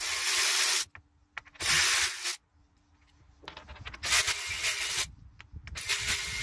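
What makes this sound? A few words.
power ratchet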